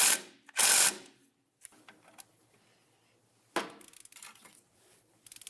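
A power ratchet runs in two short bursts, snugging a strut mounting bolt. A single sharp click follows just before three and a half seconds in, as the bolt is brought to its 35 ft-lb torque with a torque wrench.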